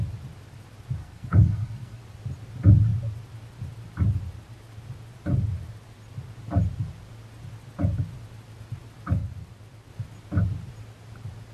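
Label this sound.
water lapping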